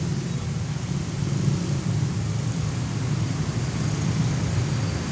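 Dense slow-moving road traffic of cars, vans, trucks and motorcycles, a continuous low hum of engines and tyres at an even level.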